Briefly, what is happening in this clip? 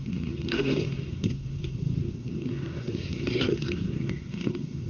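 A steady low rumble throughout.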